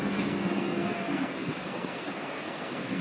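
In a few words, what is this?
crane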